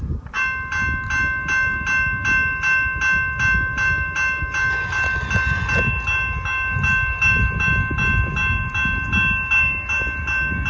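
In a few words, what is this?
crossing bell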